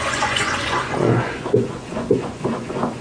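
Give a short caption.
Water running and splashing, with scattered taps and clinks of glass.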